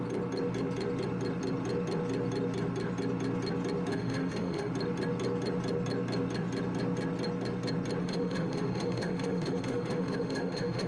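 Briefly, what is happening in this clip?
Milling machine cutting an aluminum brake caliper bracket: a steady machine hum with a fast, even pulsing.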